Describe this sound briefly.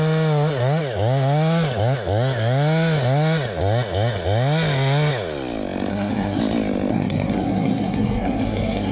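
Stihl MS 500i fuel-injected two-stroke chainsaw running near full throttle through wood, its pitch sagging and recovering as the chain bites under load.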